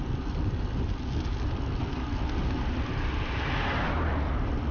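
Wind buffeting the microphone on a moving ride, with a vehicle passing close by, swelling and fading about three to four seconds in.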